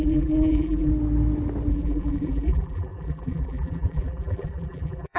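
A moored harbour ferry's horn sounds one steady blast about three seconds long, dipping slightly in pitch as it starts, over wind rumble on the microphone. After the blast only the wind rumble remains.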